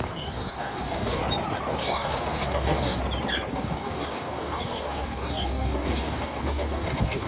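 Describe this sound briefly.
Shantui crawler bulldozer's diesel engine working under load, its low drone swelling and easing, with steel tracks and pushed stone giving a steady clatter of clanks and rattles.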